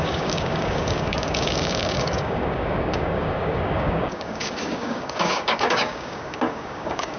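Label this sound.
water tap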